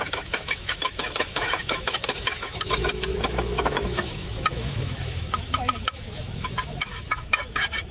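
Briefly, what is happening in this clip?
A large metal spoon scraping and clinking against a steel pan in quick, repeated strokes while scooping up a chopped onion and chilli mixture.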